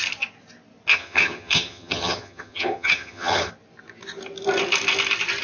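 Sharp plastic clicks and crackles as a toy fire truck is handled. About four seconds in comes a steady whir, with one held tone, as the toy fire truck rolls across a wooden table.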